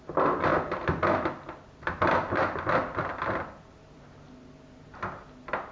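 Hand-turned pepper mill grinding black pepper over raw pork, in two bursts of rapid clicking about a second and a half each, followed by a couple of lighter knocks near the end.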